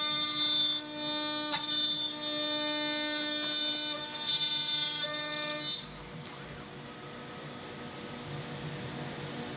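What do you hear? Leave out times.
CNC router spindle whining steadily as its bit makes a conventional-cut clean-up pass along the sidewall of 3/4-inch walnut, with a shop vacuum hose sucking up the chips.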